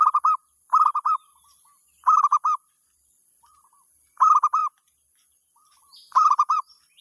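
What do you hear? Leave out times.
Zebra dove (perkutut) cooing.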